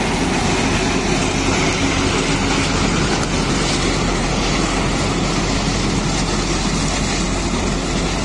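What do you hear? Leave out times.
Steady mechanical din of a sugarcane combine harvester at work: its diesel engine running under load as it cuts cane and its elevator throws chopped cane into a truck running alongside.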